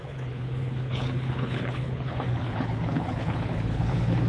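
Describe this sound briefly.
A vehicle driving: a steady low engine hum with road and wind noise.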